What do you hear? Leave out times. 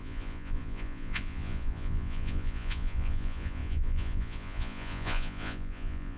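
Low rumble of wind on a moving phone microphone, with scattered light clicks and rattles and a faint low hum underneath.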